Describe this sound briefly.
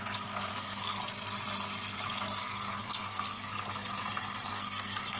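Small rock-style waterfall fountain trickling steadily, with light splashing drips and a low steady hum underneath.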